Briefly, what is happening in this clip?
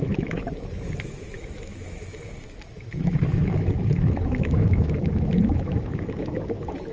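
Scuba regulator exhaust bubbles heard underwater.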